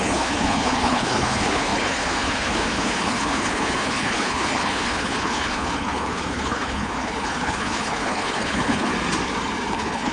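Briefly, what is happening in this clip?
Steady street traffic: cars and trucks passing on a city road.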